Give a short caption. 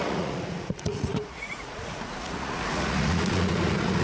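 Mercedes C63 AMG's 6.2-litre V8 heard from inside the cabin while being driven, revving up and easing off a few times.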